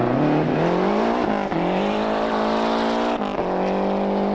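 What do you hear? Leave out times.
Lancia Delta Group A rally car's turbocharged four-cylinder engine revving hard through gear changes as it passes, its pitch climbing and dropping again and again.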